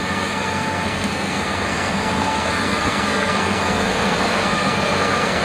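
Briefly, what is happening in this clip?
John Deere 8RT track tractor's engine running steadily under load while pulling front and rear ploughs through the soil.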